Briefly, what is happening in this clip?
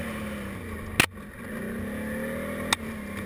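Can-Am Renegade 800 XXC ATV's V-twin engine running under load, its revs rising and falling over and over as it is ridden. Four sharp knocks cut through.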